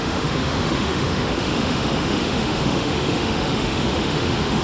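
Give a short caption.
Water rushing over a low river dam spillway and through the white water below it: a steady, even rush with no breaks.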